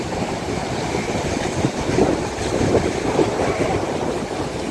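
Wind gusting on the microphone over choppy water, with small waves breaking and washing against a low shoreline.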